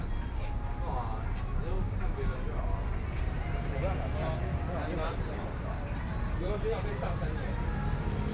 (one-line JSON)
{"title": "Beitou District, Taipei City - Ice drink shop", "date": "2014-04-17 21:13:00", "description": "Ice drink shop\nPlease turn up the volume a little. Binaural recordings, Sony PCM D100+ Soundman OKM II", "latitude": "25.13", "longitude": "121.50", "altitude": "11", "timezone": "Asia/Taipei"}